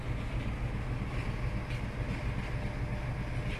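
WDG4G diesel-electric freight locomotive passing close by, its GE V12 diesel engine running with a loud, steady low drone, with a few faint clicks over it.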